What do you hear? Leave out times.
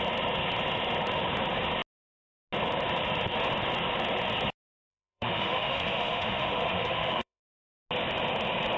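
Steady mechanical running noise.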